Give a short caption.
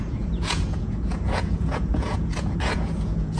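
A metal 5-in-1 painter's tool scraping and folding Bondo wood filler on a piece of cardboard, mixing in its hardener. The sound is faint, irregular scrapes and soft taps.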